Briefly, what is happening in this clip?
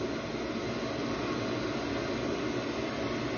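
Loudspeaker playing a steady broadband test-noise signal for an acoustic frequency-response measurement.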